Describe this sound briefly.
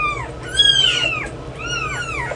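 Newborn kittens mewing over and over: about a dozen short, high-pitched cries that rise and fall, some overlapping one another.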